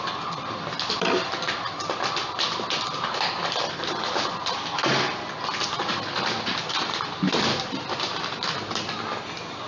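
Plastic fish-shipping bags crinkling and rustling as they are handled, in scattered small crackles and clicks, with a few louder crackles about a second in, around five seconds and at about seven and a half seconds.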